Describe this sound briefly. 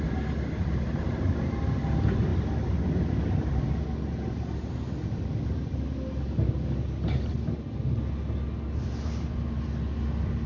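Electric tram running away along its track, its faint motor whine and wheel noise fading into a steady low rumble.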